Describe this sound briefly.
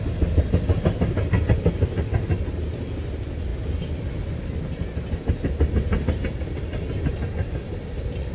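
Freight train of tank cars rolling past, its steel wheels running with a steady low rumble.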